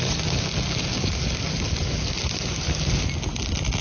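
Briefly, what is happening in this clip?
Open wood fire burning under a wok, with scattered small crackles and pops.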